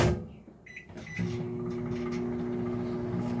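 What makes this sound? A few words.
microwave oven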